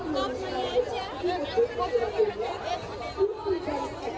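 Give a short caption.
Crowd chatter at a busy fair stall: several voices talking over one another, none clear enough to pick out, with a steady low rumble underneath.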